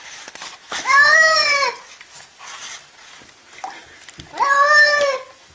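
Domestic cat being bathed, giving two long, drawn-out meows about three seconds apart. Each meow rises and then falls in pitch, like the Turkish name 'Davut'.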